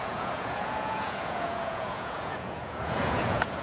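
Steady ballpark crowd murmur, then a single sharp crack of a bat hitting a pitched baseball near the end.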